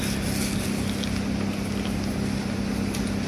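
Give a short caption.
Steady low machine hum with a constant drone and even background noise, like a running motor or engine.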